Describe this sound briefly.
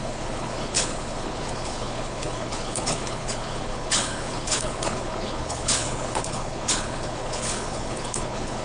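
Glossy pages of a large hardcover photo book being turned by hand, with scattered short paper clicks and flicks, over a steady low hum.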